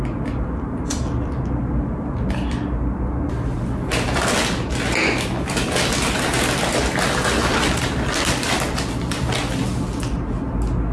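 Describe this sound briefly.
Plastic bags and bubble wrap crinkling and rustling as office chair parts are unwrapped by hand.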